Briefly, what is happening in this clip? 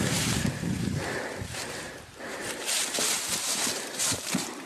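Dry fallen leaves rustling and crunching underfoot and under a dead deer as it is heaved up by its legs.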